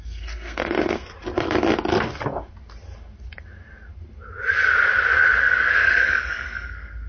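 A paper book page rustling as it is turned, then one long breathy 'whoooosh' blown by a person's mouth in imitation of wind through trees.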